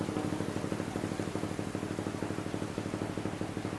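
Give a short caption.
A motor running steadily with a low hum and a rapid, even pulse, over a hiss that fades slightly.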